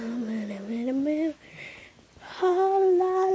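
A girl's voice singing two long wordless notes: the first dips and then slides upward, and after a short pause a second, higher note is held steady.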